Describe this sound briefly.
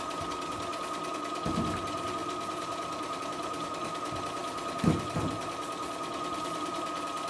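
CNY E960 computerised sewing and embroidery machine running steadily, stitching a programmed pattern on felt with an even motor whine.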